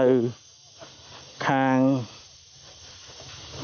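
A man talking in short spoken phrases, one syllable drawn out about two seconds in, over a steady background hiss that grows louder near the end.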